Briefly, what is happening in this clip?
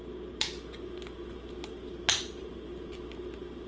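Red-handled hand cutters snipping and cracking pieces off a Penny and Giles fader's blue body.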